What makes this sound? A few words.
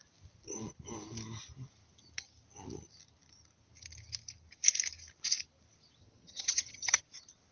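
dry leaves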